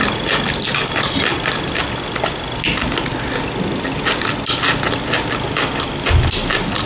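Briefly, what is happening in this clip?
A person chewing raw cabbage, cucumber and bell pepper salad close to the microphone, with scattered short crunches and clicks from the fork and mouth.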